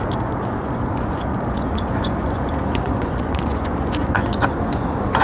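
Small clicks and light jingling rattles from handling, over a steady background hiss, with a few sharper clicks near the end.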